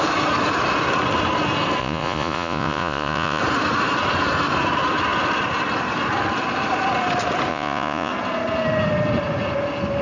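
Sur Ron electric dirt bike riding over grass: a steady electric-motor whine over the rumble of knobby tyres and wind. About halfway through a lower whine comes in and slowly drops in pitch as the bike slows.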